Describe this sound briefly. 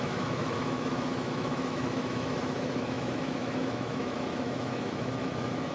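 Freight train diesel locomotive horn sounding a multi-note chord.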